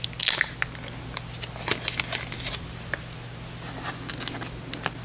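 Fingernails picking and tapping at the stuck-on pull tab of a cardboard Apple Pencil box: scattered faint clicks and scrapes, with two sharper clicks near the start.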